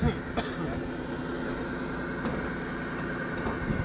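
Engine running steadily, with a high whine over the drone. Two sharp clicks come in the first second.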